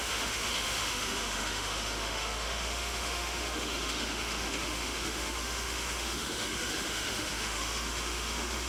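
Heavy truck's diesel engine idling close by, a steady low drone.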